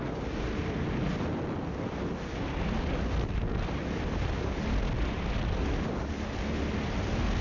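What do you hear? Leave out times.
Heavy wind buffeting on a GoPro microphone while a Yamaha Ténéré 700 is ridden over dirt, with the bike's parallel-twin engine running beneath the wind.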